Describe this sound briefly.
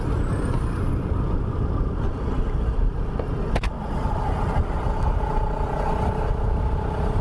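Bajaj Pulsar RS200 motorcycle ridden on the road, heard through a helmet-mounted mic: steady wind rush over the running engine.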